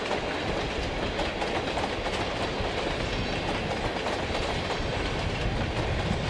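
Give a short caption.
An Intercity train hauled by an NS 1200-class electric locomotive rolling past with a steady running noise and repeated clicking of its wheels over the track.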